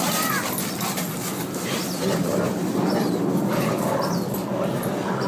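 Two dogs play-wrestling, with a few short high-pitched vocal sounds from them.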